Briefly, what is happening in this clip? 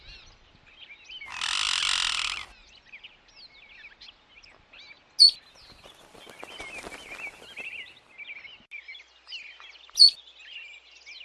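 Birds chirping and calling, with several stretches of rustling noise and two short sharp clicks later on.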